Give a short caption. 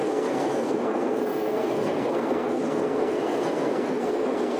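700 series Shinkansen train arriving at the platform, its cars rolling past with a steady, even rolling noise.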